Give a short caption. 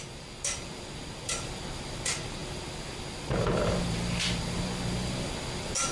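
A spatula tapping and scraping batter off against a glass loaf pan and a metal mixing bowl: a series of sharp clicks and knocks.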